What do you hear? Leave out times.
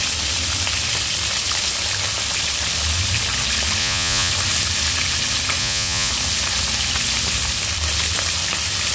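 Whole fish frying in a wok of hot oil, the oil sizzling with a steady hiss.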